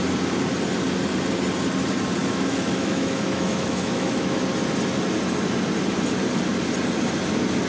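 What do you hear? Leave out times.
Diesel power pack of a Cometto self-propelled modular transporter running steadily as the multi-axle trailer rolls slowly past.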